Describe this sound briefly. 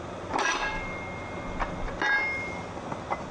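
Fly press blows driving a top tool into red-hot steel on a bolster plate: a sharp metallic clank with a brief ring at each stroke.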